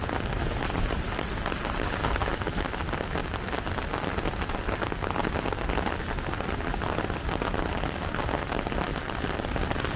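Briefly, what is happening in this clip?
Steady rain falling, a dense patter of small drop impacts.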